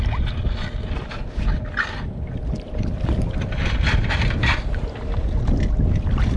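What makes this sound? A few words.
metal detector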